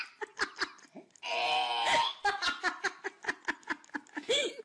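A person laughing and giggling. A longer laugh comes about one and a half seconds in, then a fast run of short giggles until it cuts off near the end.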